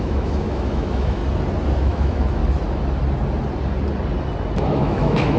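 Steady low rumble of an underground RER station, growing louder near the end as an RER A train approaches the platform.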